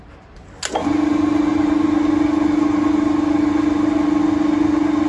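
A three-phase rotary packet switch clicks on about half a second in, and the electric motor of an old English-type pillar drill starts up and runs with a steady hum.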